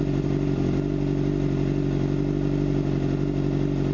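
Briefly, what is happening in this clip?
2013 Kawasaki ZX-6R 636's inline-four engine idling steadily through a Racefit carbon slip-on exhaust, with no revs.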